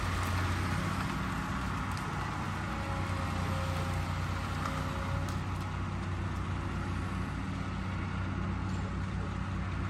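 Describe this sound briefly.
Hydraulic excavator's diesel engine running steadily under work.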